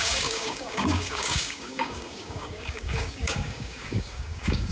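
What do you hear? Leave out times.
Water sloshing and splashing from a bucket tipped onto a concrete floor slab.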